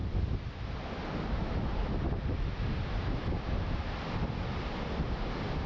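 Strong wind gusting through tall trees and buffeting the microphone. It is loud and steady, with a heavy low rumble from the wind hitting the mic.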